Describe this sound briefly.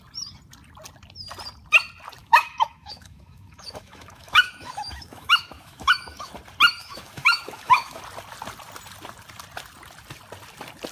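A dog barking.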